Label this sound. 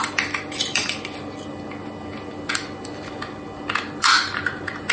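plastic container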